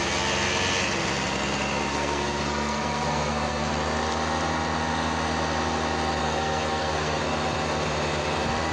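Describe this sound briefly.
Small motorbike engine running at a steady cruise with wind rush on the microphone.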